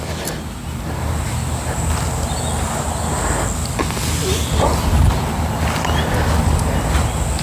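Wind rumbling on the microphone on an open grass field, with a faint steady high-pitched tone above it. A few faint clicks and one dull thump about five seconds in stand out of it.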